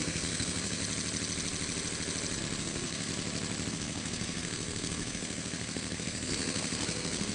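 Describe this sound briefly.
Miniature homebuilt V12 model engine running on compressed air, its valvetrain giving a fast, even clatter.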